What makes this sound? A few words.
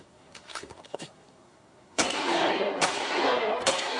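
pistol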